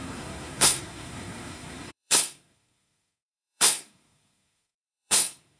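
Metronome clicking at 40 beats per minute: four short, sharp clicks a second and a half apart, counting in a play-along track. The first click sits over faint room tone, the rest over dead silence.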